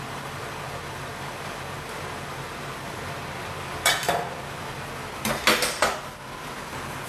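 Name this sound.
kitchenware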